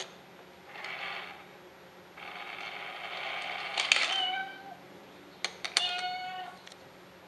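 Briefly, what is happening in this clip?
Mechanical cat coin bank being set off again and again: short runs of its small motor whirring, alternating with several short, level-pitched meows.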